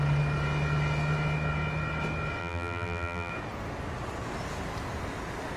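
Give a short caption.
Level crossing alarm ringing with steady high tones over the low rumble of a departing diesel locomotive.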